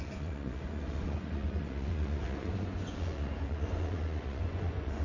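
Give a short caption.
Freight train rolling slowly past: a steady low rumble of the cars' wheels on the rails.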